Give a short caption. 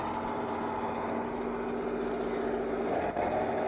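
T-150 tractor's diesel engine running hard under load while the tractor, hitched to harrows, slips its wheels in deep mud. Its note shifts a few times as the revs change.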